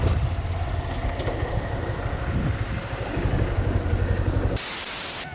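Honda Hornet motorcycle riding along with its engine running under a heavy, fluttering rumble of wind on the microphone. Near the end this gives way to a brief loud hiss of about half a second.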